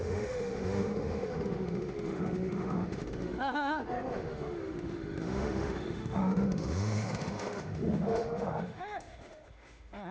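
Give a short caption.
Motorcycle engine running and revving unevenly while people shout.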